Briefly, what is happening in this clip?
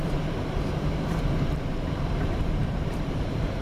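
Car cabin noise while driving on a paved road: a steady low rumble of engine and tyres.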